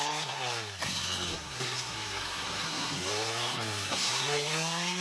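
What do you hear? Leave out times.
A small off-road 4x4's engine revving up and down as it drives through deep mud ruts, the pitch rising and falling several times.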